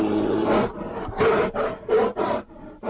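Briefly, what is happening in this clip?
Bear mating calls.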